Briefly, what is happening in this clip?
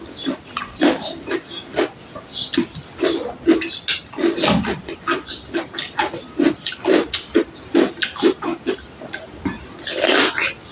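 Biting into and chewing a wedge of raw cucumber: a steady run of short crunches and wet chewing clicks.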